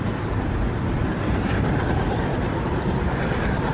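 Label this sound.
diesel locomotive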